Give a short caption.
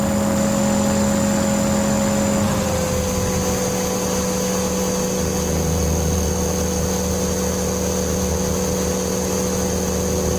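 Align T-REX 500 electric RC helicopter in fast forward flight, heard from on board: a steady motor and gear whine with rotor hum and wind noise.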